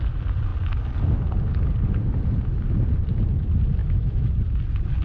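Wind buffeting an action camera's microphone while riding a bicycle, a dense low rumble, with scattered small clicks and rattles from the bike on the road surface.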